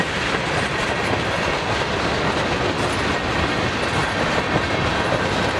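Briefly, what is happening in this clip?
Freight train cars rolling past at speed: a steady noise of steel wheels running on the rails, with a few sharp knocks from the wheels and couplers.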